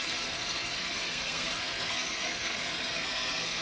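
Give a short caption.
Large vertical band sawmill running: a loud, steady mechanical whir and hiss from the blade and drive.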